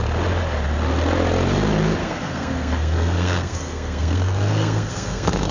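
Rally truck's diesel engine revving hard on a dirt track, its deep note climbing and falling back twice. A couple of short, sharp cracks come in the second half.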